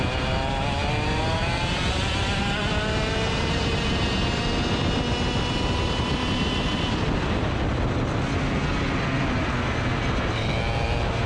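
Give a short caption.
ROK GP 125cc two-stroke TaG kart engine at full race pace.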